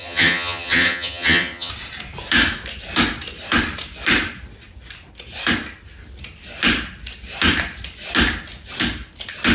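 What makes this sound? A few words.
vegetable peeler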